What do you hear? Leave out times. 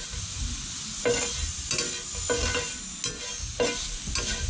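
Metal spatula scraping and clicking against a frying pan as whole crickets are stirred and dry-roasted, irregular strokes throughout, over a light steady sizzle.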